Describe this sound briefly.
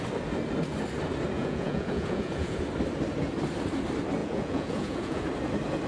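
A freight train's cars rolling past close by: a loud, steady rumble of steel wheels on the rails that does not let up.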